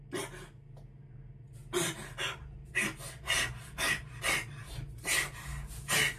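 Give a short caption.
A man gasping and panting in heavy, harsh breaths.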